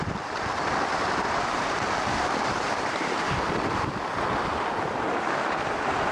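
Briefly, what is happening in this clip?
Skis sliding and scraping over packed snow, swelling and fading in repeated swishes, with wind on the microphone.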